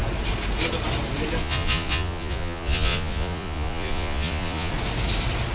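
Steady low rumble of a busy street-food stall, with a metal spatula clinking and scraping on a large flat iron griddle a few times, the sharpest clinks about one and a half to three seconds in.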